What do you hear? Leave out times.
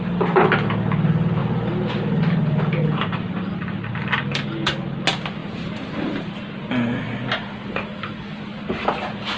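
Plastic terminal-box cover of a small Tullu water pump being worked loose and pulled off to reach the capacitor.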